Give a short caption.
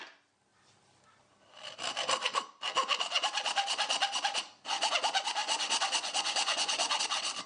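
Thin-bladed, wooden-framed hand saw cutting slots into the edge of a pine round, in long runs of quick rasping back-and-forth strokes.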